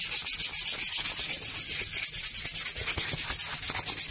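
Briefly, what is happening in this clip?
Fine 400-grit sandpaper rubbed by hand in quick back-and-forth strokes over a round wooden clock weight, denibbing grain raised by wetting.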